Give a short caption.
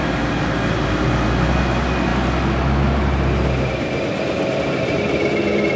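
Engines of a Fendt tractor towing a Krone loader wagon and a Claas Jaguar 860 forage harvester, driving in transport with the maize header folded. A heavy low engine drone dominates.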